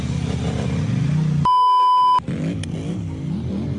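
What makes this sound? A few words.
censor bleep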